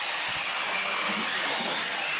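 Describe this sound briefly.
Several small electric RC cars racing on a concrete floor: a steady high-pitched motor whine that rises and falls with the throttle, with occasional knocks as the cars hit ramps, barriers or each other.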